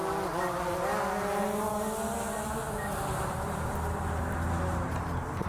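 DJI Phantom 4 quadcopter's propellers whirring at full lift as it takes off and climbs: a loud, steady multi-tone whine whose pitch shifts slightly.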